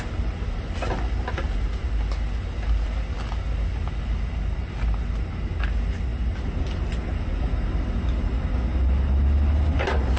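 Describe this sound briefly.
Steady low rumble.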